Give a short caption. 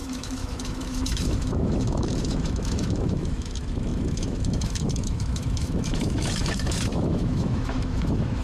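Mountain bike being ridden over grass and concrete paving: steady tyre rumble with scattered knocks and rattles over bumps, and wind buffeting the microphone.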